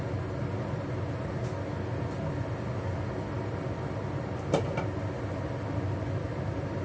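Steady hum of a kitchen range hood fan, with a single sharp clink about four and a half seconds in as the lid is set back on the wok.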